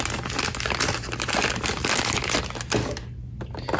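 Thin clear plastic bag crinkling as it is handled, a dense crackle that dies down about three seconds in.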